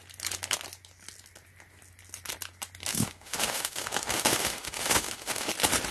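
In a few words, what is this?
plastic bag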